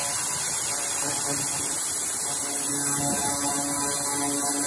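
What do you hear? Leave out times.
300 W pulse laser cleaner running: a steady electrical hum with a high hiss over it.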